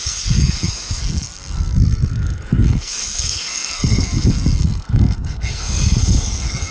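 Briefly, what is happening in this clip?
A Shimano Stradic spinning reel working while a big fish is played, with mechanical whirring and clicking. Irregular low thumps and knocks come and go through most of it.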